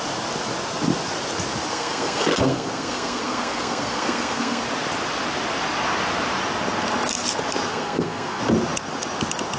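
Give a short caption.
Handling noise around a parked car over a steady hiss of room noise.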